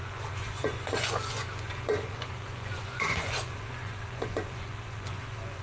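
Metal clinks and scrapes of a steel bowl against an aluminium cooking pot as boiled basmati rice is tipped in: a handful of sharp, ringing clinks, the loudest about three seconds in.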